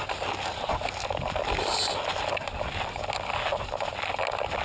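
Handling noise of an action camera strapped to a walking dog's harness: rustling and scuffing, with irregular clicks and knocks as the dog moves on a dirt trail.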